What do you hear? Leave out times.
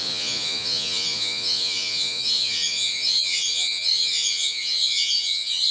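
Freight train of tank wagons rolling past close by.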